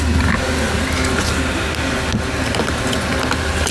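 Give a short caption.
Plastic interior trim on a Toyota Camry's A-pillar being pried and pulled loose, giving scattered sharp clicks and knocks.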